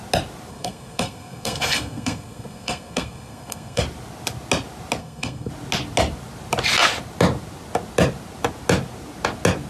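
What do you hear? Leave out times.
Tip of a Sakura Gelly Roll Soufflé gel pen tapping down onto thin black cardboard as white dots are dabbed on.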